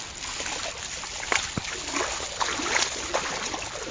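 Water splashing and trickling in many small, irregular splashes.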